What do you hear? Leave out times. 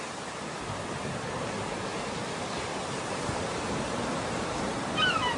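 Waves washing steadily on the shore.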